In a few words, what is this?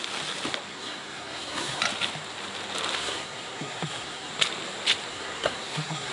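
chopping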